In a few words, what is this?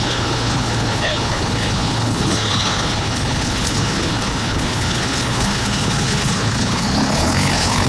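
motorcycle engine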